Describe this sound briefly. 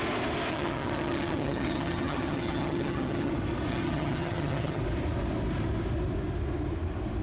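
Twin jet engines of a Boeing 737 spooling up to takeoff thrust and accelerating down the runway: a steady whine grows into a loud, sustained jet noise that sweeps past with its tones falling in pitch.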